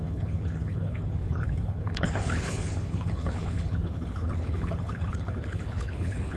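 Water lapping and trickling against a canoe hull as it moves through the water, over a steady low hum.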